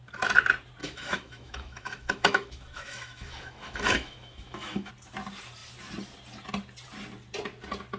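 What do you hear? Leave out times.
Scissors cutting through a stiff paper-mache hat box: irregular crunching snips, with the cardboard rubbing and rustling as the box is turned.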